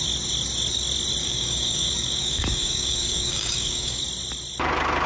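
Crickets chirping steadily in a high, pulsing trill, with a single sharp click about halfway through. Near the end the sound cuts abruptly to a louder, engine-like running sound.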